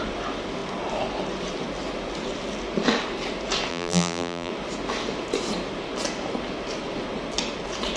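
Close-miked eating sounds of a man chewing ayam kremes, fried chicken with crispy fried crumbs, eaten by hand: faint, with a scattering of short soft clicks and smacks from the mouth and fingers over a steady low hiss.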